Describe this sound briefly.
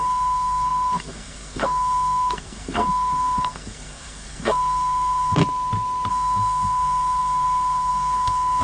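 Steady single-pitch test tone from a Falcon FCB1281 FM CB radio keyed to transmit into the test set, starting with a click at each keying.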